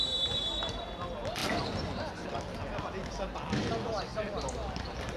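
Players calling out during a small-sided football game on an outdoor hard court, with sharp thuds of the ball being kicked or bouncing every couple of seconds. A high steady tone sounds briefly near the start.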